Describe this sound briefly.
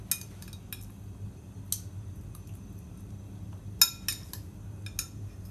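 Metal tongs clinking against an aluminium steamer basket and a glass bowl while fish fillets are moved into the steamer.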